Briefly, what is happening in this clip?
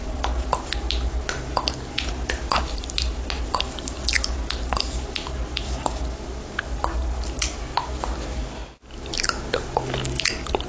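Close-miked ASMR mouth sounds: a rapid, irregular run of wet clicks and smacks, over a low rubbing from a makeup brush worked right at the microphone.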